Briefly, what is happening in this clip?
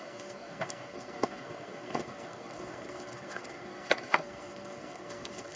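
Hands handling paper banknotes and small objects on a countertop: scattered light clicks and taps.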